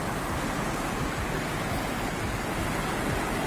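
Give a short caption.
Ocean surf breaking and washing over shoreline rocks: a steady, loud rush of white water.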